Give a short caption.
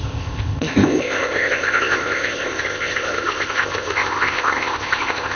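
Water boiling in a pot steaming sweet potatoes under a glass lid, a steady bubbling, crackling hiss.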